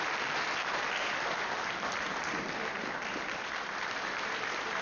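Audience applauding with dense, steady clapping that eases off a little toward the end.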